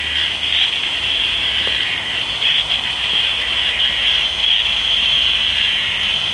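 The K'nex strandbeest's small electric motor and plastic gear train whirring steadily with a high buzz, with a slightly louder click about every two seconds as the mechanism turns.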